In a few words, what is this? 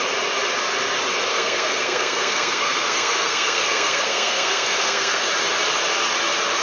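hair dryer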